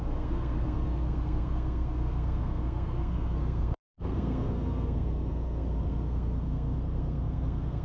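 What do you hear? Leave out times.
Steady low rumble of a semi truck cruising at highway speed, engine and tyre noise heard from inside the cab.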